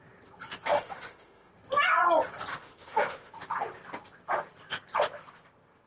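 A young cat meowing once, loudly, about two seconds in while it is washed in a bucket of water. Short sloshing and splashing sounds of water and hands come and go around the call.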